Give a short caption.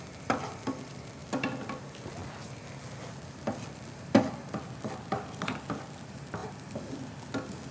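Wooden spatula stirring cashews in a frying pan: irregular knocks and scrapes of the spatula against the pan, over a faint sizzle.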